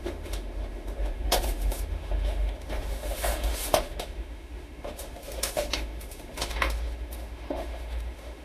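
A taped cardboard parcel being slit open with a small blade and handled: irregular short scratches and clicks as the packing tape is cut and the box is turned over.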